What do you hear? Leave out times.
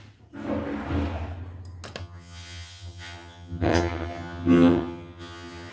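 Silicone spatula stirring thick dal-and-rice batter in a steel bowl, in a few separate swishing strokes.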